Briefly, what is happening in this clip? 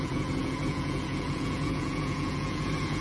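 2005 Yamaha YZF-R6's inline-four engine idling steadily through a LeoVince carbon slip-on exhaust, warming up after a cold start.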